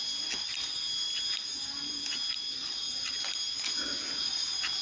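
Hand pruning shears snipping thin branches of a young durian tree: a sharp click every second or so, over a steady high-pitched background tone.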